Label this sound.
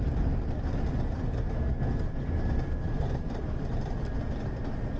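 bus engine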